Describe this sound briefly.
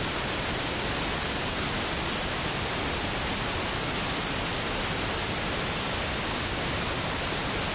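Loud, steady white-noise hiss, even and unchanging, brightest in the high range.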